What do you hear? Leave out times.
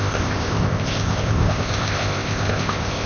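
Steady wash of river water.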